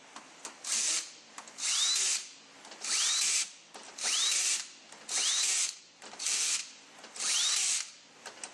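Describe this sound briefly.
Power drill with a socket bit running down valve-body bolts on an automatic transmission, one bolt after another.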